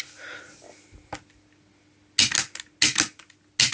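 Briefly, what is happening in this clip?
Handling noise from a SIG Sauer SP2022 CO2 airsoft pistol being turned over in the hands.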